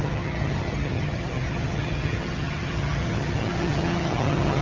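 Steady rumble of a motorcycle riding at road speed, engine and wind noise, with a train running by alongside.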